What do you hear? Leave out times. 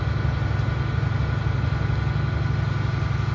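Steady low drone and rumble of a DAF SB4000 city bus's diesel engine with road noise, heard from inside the passenger cabin. It carries a few steady hum tones above the rumble and holds an even level throughout, with no revving or gear changes.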